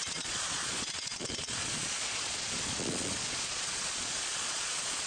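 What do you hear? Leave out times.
Oxyacetylene torch with a number 6 rosebud heating tip burning with a steady hiss, its flame playing on thick steel to heat it until it can be bent.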